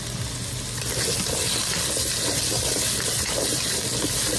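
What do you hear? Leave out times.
Crinkle-cut potato and carrot pieces sizzling steadily in hot oil in a nonstick wok. They are stirred with a spatula that clicks and taps against the pan now and then.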